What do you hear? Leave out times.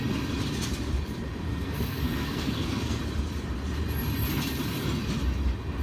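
Freight train of tank cars rolling past close by: a steady rumble of steel wheels on rail.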